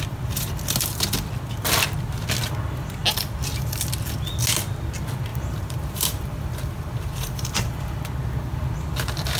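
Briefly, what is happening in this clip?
Crisp tearing and crinkling of iceberg lettuce leaves being pulled apart by hand, in scattered short crackles.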